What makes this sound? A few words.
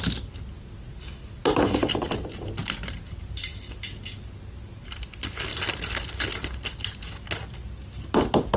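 plastic toys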